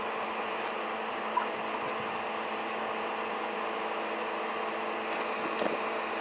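Steady hiss and faint electrical hum of room tone, with a few soft clicks and taps.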